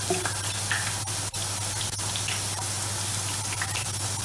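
Potatoes frying in hot oil in a pan, a steady sizzling hiss, with a few light clicks from a knife quartering mushrooms by hand.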